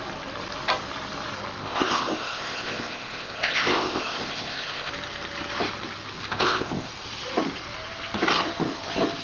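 Pak choy and chicken in chilli paste sizzling in a metal wok while a spatula stirs them, scraping against the pan in irregular strokes over a steady frying hiss.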